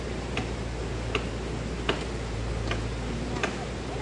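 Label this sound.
ticking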